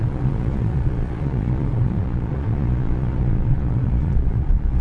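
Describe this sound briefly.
A car driving, heard from inside the cabin through a drive recorder: a steady low rumble of engine and road noise that swells and dips slightly.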